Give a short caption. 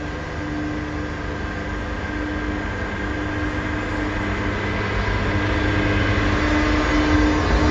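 Train running, with a steady hum, growing gradually louder.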